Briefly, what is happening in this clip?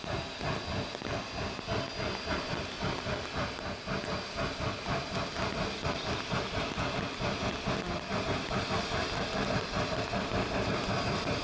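Geared steam locomotive working toward the listener with rapid, continuous exhaust chuffs and steam hiss, growing steadily louder as it approaches.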